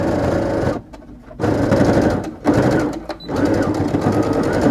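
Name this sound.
sewing machine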